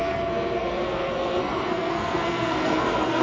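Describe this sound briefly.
New York City Subway C train pulling into the station, its motor whine falling in pitch as it slows.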